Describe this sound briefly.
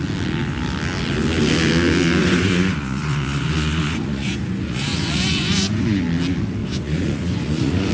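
Several MX2 motocross dirt bikes racing on a dirt track, their engines revving up and dropping back again and again, overlapping as riders come and go through the corners and jumps.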